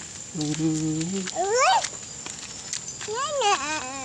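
Wordless vocalising: a low voice held on one steady note twice, then a sharp rising squeal, and near the end a higher wavering call.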